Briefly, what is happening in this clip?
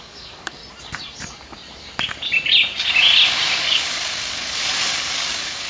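Outdoor birdsong: small birds chirping and twittering high up.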